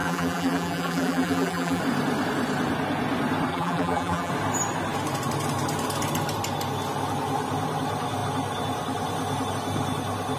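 Metal lathe running steadily with an even motor and gearbox hum while a cutting tool turns the hub of a spoked motorcycle wheel.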